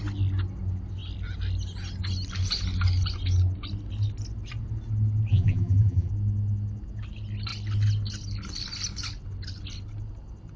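Small birds chirping in two quick flurries of short, high chirps, over a low steady hum.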